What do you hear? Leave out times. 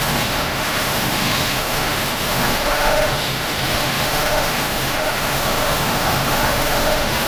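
Electric angle grinder with a pink sanding pad running against the edge of a granite countertop: a steady motor whine over a loud hissing grind.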